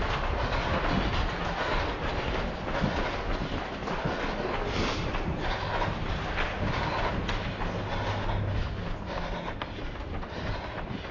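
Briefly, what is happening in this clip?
A runner's footsteps, a rapid stream of footfalls, over a steady rumble from a head-mounted camera in motion.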